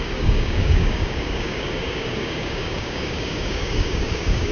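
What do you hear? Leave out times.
Steady rushing hiss of a waterfall.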